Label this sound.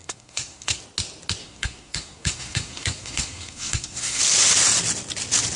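hatchet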